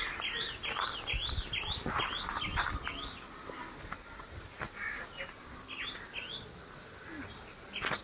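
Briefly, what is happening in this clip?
Steady high-pitched drone of insects.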